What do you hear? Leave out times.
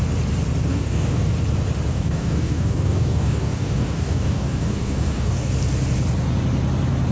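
Boat engine running steadily under way, a low drone heard from on board.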